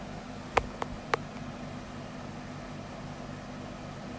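A steady low mechanical hum, with three short sharp clicks in quick succession about a second in.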